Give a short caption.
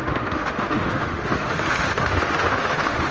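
Steady driving noise of a moving car, a low rumble of engine and tyres with a rushing hiss over it.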